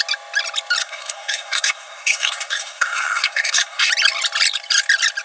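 Small clicks, scrapes and rustles of people eating rice by hand from a shared plate, with a spoon scraping a metal pot as rice is served. A faint steady hum runs underneath.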